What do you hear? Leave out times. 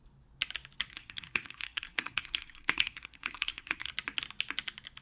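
Typing on a Matrix 8XV 2.0 mechanical keyboard with lubed Milky-top Tealios linear switches in a top-mounted aluminium plate, DCS keycaps, no dampening foam.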